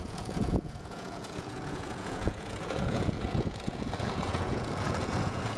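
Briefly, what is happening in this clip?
Plough blade of a battery-powered homemade garden tractor scraping and pushing snow along a driveway, with wind buffeting the microphone in low thumps. The scraping grows louder as the tractor passes close.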